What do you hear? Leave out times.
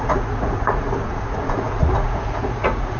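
Wooden spoon stirring a thick masala paste in a hot non-stick pan of oil: faint sizzling and scraping, with scattered sharp taps of the spoon against the pan.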